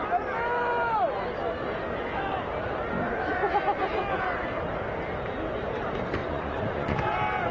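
Stadium crowd noise: a steady din of many voices shouting and calling at once, with single yells standing out now and then.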